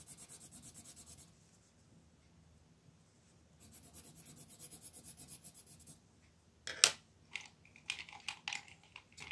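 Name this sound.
paper scratching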